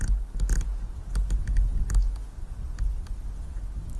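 A camera's control dial clicking in a run of irregular single steps as the shutter speed is raised to bring down an overexposed image, over a low rumble of handling or wind on the microphone.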